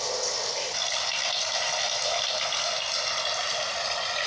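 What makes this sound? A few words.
water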